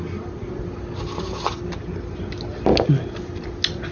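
Someone quietly sipping a very thick protein shake from a plastic blender cup, with a faint slurp about a second in. About three seconds in comes a sharp knock as the cup is set down, followed by a short 'mm' and a small click near the end.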